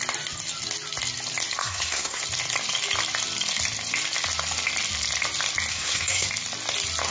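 Whole green chillies frying in hot oil in a stainless steel pot, with steady, dense sizzling and crackling as a metal spoon stirs them.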